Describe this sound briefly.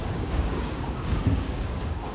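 R46 subway car running along the track: a steady low rumble with a few faint, brief high squeals from the wheels.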